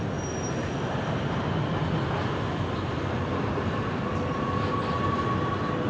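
Metra bilevel commuter train rolling out of the station past the platform, a steady rumble of steel wheels on rail. A faint thin steady tone joins about three and a half seconds in and holds to the end.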